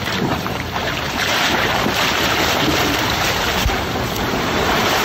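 Water washing at the shoreline with wind on the microphone, swelling twice; a short knock about three and a half seconds in.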